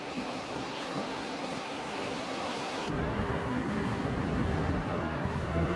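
Steady outdoor rushing noise of wind and distant surroundings, with no distinct event. About halfway through it changes abruptly, the high hiss dropping away and a deeper rumble coming in.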